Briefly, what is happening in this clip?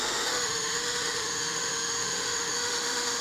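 Multirotor drone's electric motors and propellers whining, the pitch drifting up and down with the throttle, with a couple of sharp drops and recoveries.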